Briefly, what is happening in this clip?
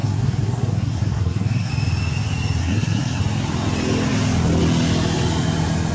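Steady low engine rumble of a motor vehicle running nearby.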